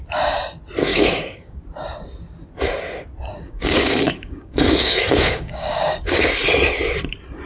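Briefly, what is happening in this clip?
Close-miked slurping of wet noodles out of a spicy, perilla-seed-thickened broth.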